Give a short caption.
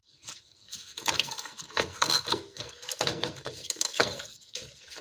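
Intake manifold being worked loose and lifted off the engine by hand.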